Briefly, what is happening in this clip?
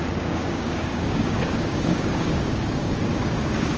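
Ocean surf washing in, with wind buffeting the microphone.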